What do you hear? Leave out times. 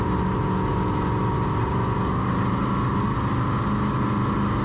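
Semi late model race car's V8 engine running hard and without a break, its pitch climbing and falling as the car accelerates and backs off.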